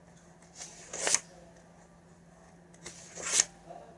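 Two brief rustles, about two seconds apart, from a small spiral notebook and pen being handled, over a faint steady hum.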